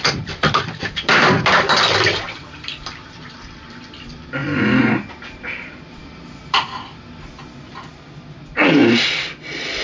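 Metal taps clinking and bursts of running, splashing water. Near the end comes a heavier knife stroke through cheese onto a wooden cutting board.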